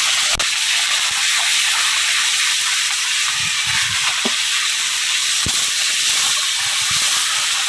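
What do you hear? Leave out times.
Steady sizzle of a tempering frying in hot hilsa fish oil in a pan, with panch phoron and green chillies. A few light knocks from a utensil come now and then.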